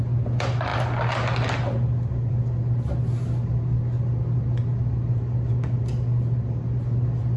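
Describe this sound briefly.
A deck of tarot cards shuffled by hand.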